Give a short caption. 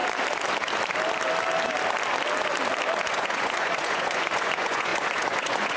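Concert-hall audience applauding, a dense and steady clapping that keeps going without letting up, with a couple of faint calls from the crowd over it.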